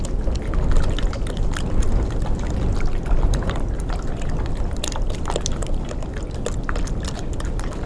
Griūtys, Lithuania, under the bridge
there are a few meters of non frozen water under the bridge
1 March, 15:30